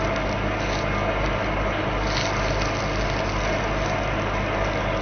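Steady low background hum with a faint hiss, holding level throughout, with no distinct crunch standing out.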